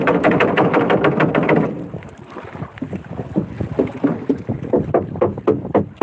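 Gill net being hauled aboard a boat by hand: a quick run of scraping and knocking for about two seconds, a quieter moment, then more irregular knocks as the mesh and the needlefish in it are handled.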